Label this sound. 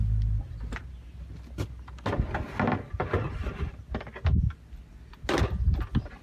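table saw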